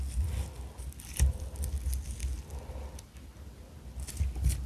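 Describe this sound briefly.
Foam slime full of tiny beads being stretched, squeezed and pulled apart by hand, close to the microphone: a soft, continuous crackling and tearing.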